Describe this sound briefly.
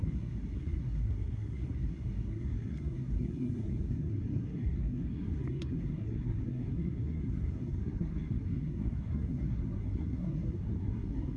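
Steady rumble of jet engines and airflow heard inside an airliner cabin during descent.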